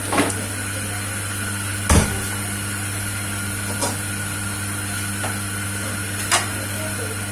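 Kitchen stovetop sounds: a steady low hum with a few sharp clicks and knocks, the loudest about one and a half seconds in, while cumin seeds heat in oil in an aluminium karahi for a tadka.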